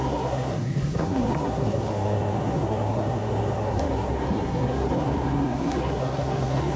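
Motorboat engine running steadily at speed while towing a tube, a continuous drone, with wind noise on the microphone.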